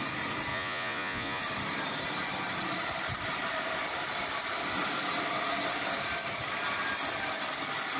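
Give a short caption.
Steady machine-like running noise, an even hum and hiss that starts abruptly and holds without a break.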